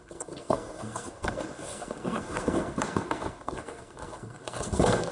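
Cardboard packaging being handled: boxes scraping and rustling as they are slid and lifted, with several knocks and a louder thump about four and a half seconds in.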